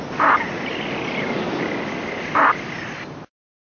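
Two short, harsh calls from wetland waterbirds, about two seconds apart, over fainter calls from other birds further off. The sound cuts off abruptly about three and a half seconds in.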